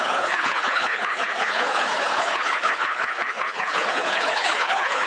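Studio audience laughing steadily.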